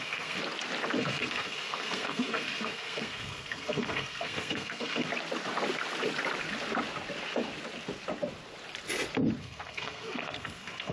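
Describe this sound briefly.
Canoe being paddled.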